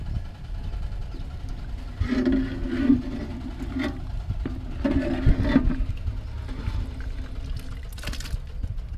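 Thin chicken biryani gravy sloshing and bubbling in a large metal pot as a wooden ladle stirs it, louder in two stretches, with a steady low rumble underneath.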